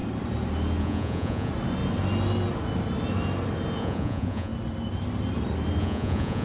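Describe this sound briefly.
Optare Solo SR bus heard from inside the saloon, its diesel engine pulling hard with a loud vacuum-cleaner-like whine (the 'hoover' sound) over the deep engine drone.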